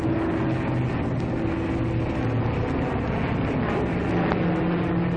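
Aircraft piston engines droning: a rough steady noise with a low hum that steps up in pitch about two-thirds of the way through.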